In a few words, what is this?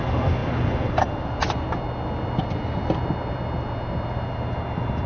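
motor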